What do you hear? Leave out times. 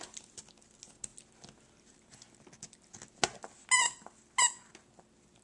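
A small dog chewing and tearing at a plush squirrel squeaky toy.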